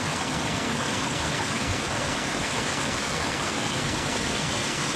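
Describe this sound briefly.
Steady rushing water noise, even and unbroken.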